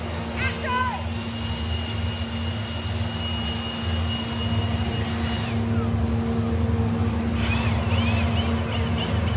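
Steady machine hum with a high, thin whine that slides down and stops about five and a half seconds in.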